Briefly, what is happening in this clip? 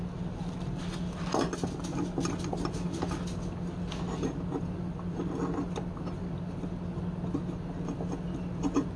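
Hard objects being handled and set down during hands-on restoration work: scattered clicks and knocks.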